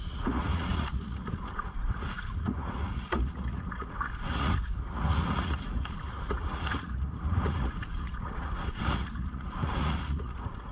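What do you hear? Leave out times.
Canoe paddle strokes splashing and dripping through the water, with water lapping at the hull and wind rumbling on the microphone.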